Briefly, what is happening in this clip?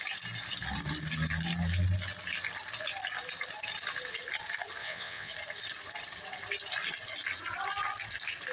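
Whole black pomfret frying in hot oil in an aluminium kadhai on a lowered flame: a steady sizzle with a constant patter of fine crackles.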